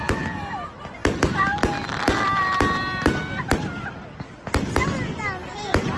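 Aerial fireworks bursting: about a dozen sharp cracks and bangs at irregular intervals, some close together in quick pairs.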